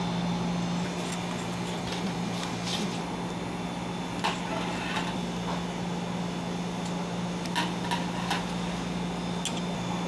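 Steady hum of kitchen machinery, with a few faint ticks and taps as a knife and steel ruler are worked over a sheet of sponge cake.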